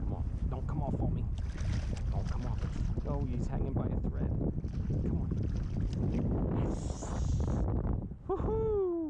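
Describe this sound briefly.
Wind buffeting the camera microphone, over which a hooked smallmouth bass splashes and thrashes at the water's surface as it is played in to the kayak.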